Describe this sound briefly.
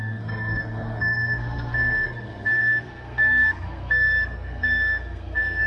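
Ready-mix concrete mixer truck backing up.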